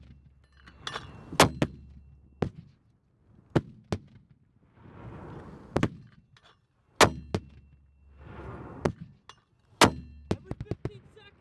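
Mortar firing rapidly for effect: a sharp, loud report every one to three seconds, several in a row, as rounds are dropped down the tube one after another.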